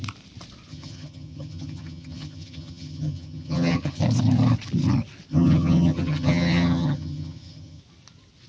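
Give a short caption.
Husky puppy and golden retriever puppy play-fighting.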